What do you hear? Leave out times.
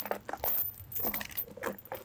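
Metal chain clinking and rattling in irregular bursts as it is handled and wrapped around a log for lifting.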